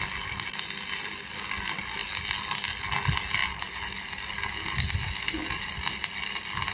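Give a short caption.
Electric arc welder crackling steadily as a weld is laid on a steel bale spike frame.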